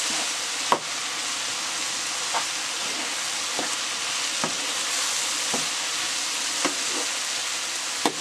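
Cubed eggplant frying in oil in a pot with a steady sizzle, while a wooden spoon stirs it. The spoon gives short knocks against the pot every second or so.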